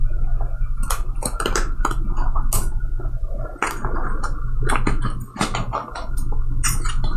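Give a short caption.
Scattered light clicks and taps at an irregular pace, over a steady low electrical hum.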